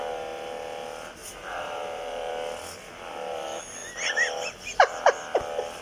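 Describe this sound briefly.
Handheld percussion massage gun running.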